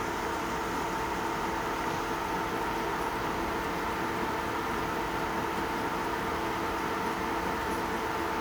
Sound effects > Objects / House appliances
mrental maintenance help me own sound recorded with iphone 16 pro voice memos app